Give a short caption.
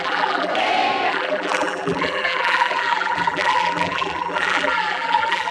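A basketball being dribbled and bouncing on a hardwood gym floor, with spectators' voices and chatter echoing in the hall throughout.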